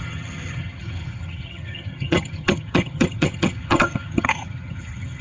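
Large aluminium cooking pot knocked against the rim of the biryani pot in a quick series of about eight sharp knocks with short ringing, starting about two seconds in: the last of the parboiled rice being shaken out for the dum layer.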